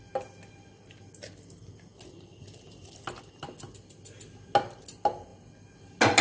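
Metal pan and spatula clinking and scraping against a stainless steel mixer-grinder jar as a cooked onion, tomato and cashew mixture is tipped in: scattered light knocks, with the loudest clatter near the end.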